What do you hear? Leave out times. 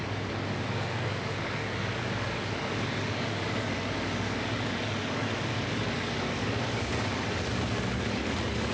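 Steady drone of running machinery, with a low hum and a faint, steady higher tone over a constant wash of noise.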